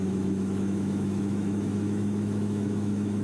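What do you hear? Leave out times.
Turboprop airliner's engines and propellers droning steadily, heard inside the cabin.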